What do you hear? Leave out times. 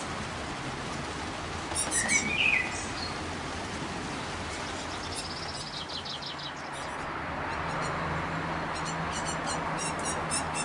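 Great tit fledglings giving rapid, very high-pitched begging calls in repeated bursts, with a few lower, curving chirps among them in the first two-thirds.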